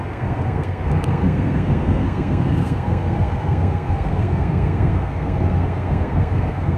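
Ford Crown Victoria's 4.6-litre V8 and road noise heard from inside the cabin while cruising steadily: an even low rumble.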